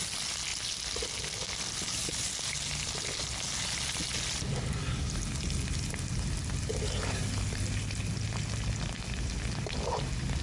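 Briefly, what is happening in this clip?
Whole boiled potatoes sizzling as they fry in hot mustard oil in a kadhai, with a metal spatula scraping and clicking against the pan as they are turned.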